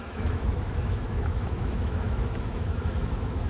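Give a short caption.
Honey bees buzzing around an opened hive, a steady hum of many bees, over a constant high-pitched whine.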